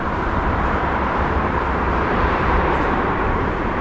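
Underground metro station ambience: a steady low rumble and hiss that swells a little midway and eases off near the end.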